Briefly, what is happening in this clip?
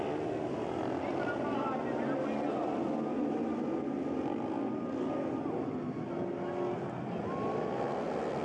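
Several speedway motorcycles racing, their single-cylinder engines running hard throughout, with the pitch rising and falling as the bikes accelerate through the turns and pass by.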